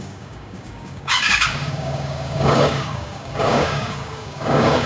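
Fuel-injected single-cylinder four-stroke engine of a Vespa Matic scooter: a short burst about a second in as it catches, then it idles and is revved three times, each rev rising and falling about a second apart.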